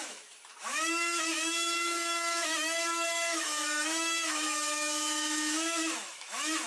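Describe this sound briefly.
Small electric motors driving the propellers of a styrofoam-tray RC airboat, whining as they spin up, running steadily with shifts in pitch.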